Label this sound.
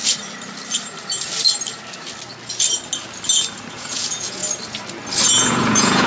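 elephant chains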